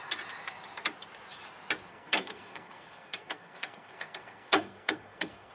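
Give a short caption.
Metal tools and parts being handled and set down: a string of light clinks and knocks.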